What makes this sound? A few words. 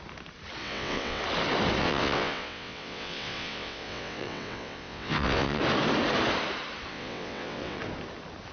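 ocean waves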